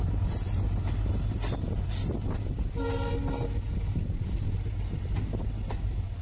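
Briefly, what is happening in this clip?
Indian Railways diesel locomotive running past slowly at the head of a passenger train, its engine a heavy low rumble that builds as it nears and eases as the coaches follow.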